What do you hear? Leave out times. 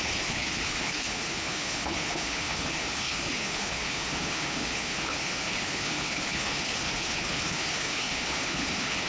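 Heavy storm rain pouring down on the garden and trees: a steady, even rush with a few faint ticks.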